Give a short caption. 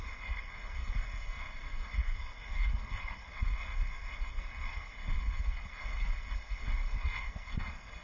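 Wind rumbling on the camera microphone, with uneven low thumps.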